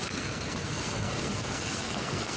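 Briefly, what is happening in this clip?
Steady rushing of a wide, muddy flash-flood torrent, with wind buffeting the microphone.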